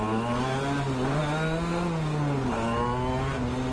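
Tuned 145cc Quattrini two-stroke engine in a Vespa PK 50 accelerating hard under full throttle. The revs climb, fall sharply at an upshift about two and a half seconds in, then pull up again.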